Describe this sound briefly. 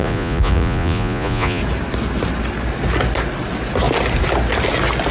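Board game pieces being handled: thick cardboard tokens in a plastic zip bag and a cardboard sheet.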